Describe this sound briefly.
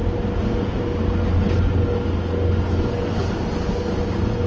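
Grand Craft motor yacht's engine running steadily underway, heard from inside the enclosed helm: a constant low drone with a thin steady tone above it, over a haze of hull and water noise.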